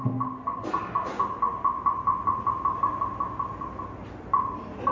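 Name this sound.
wooden fish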